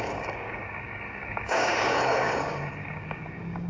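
A single loud bang from a film trailer's soundtrack, a little under two seconds in, with a long fading tail, over a low steady hum.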